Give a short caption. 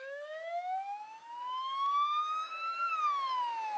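Ambulance siren on a slow wail.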